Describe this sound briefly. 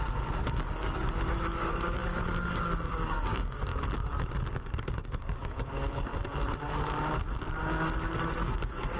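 Onboard sound of a racing kart's engine at race pace, its pitch rising along the straights and falling away into the corners, over and over, with short knocks from the kart running over the track.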